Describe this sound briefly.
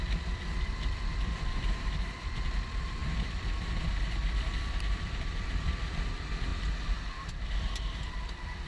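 Go-kart engine running under way, its pitch rising and falling slowly as it speeds up and slows, over a steady low rumble.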